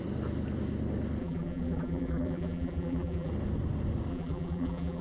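Steady low engine hum, running evenly without change.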